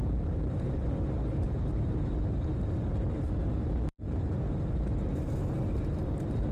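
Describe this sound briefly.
Airliner jet engines heard from inside the passenger cabin during takeoff.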